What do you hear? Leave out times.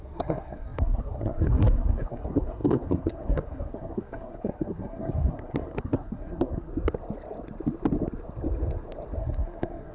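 Muffled water sound recorded underwater by the snorkeler's camera.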